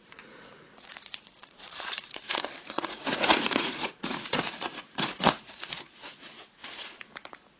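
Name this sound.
foil wrapper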